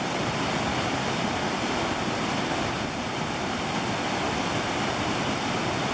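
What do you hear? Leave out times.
Whitewater cascade tumbling over boulders in a rocky creek.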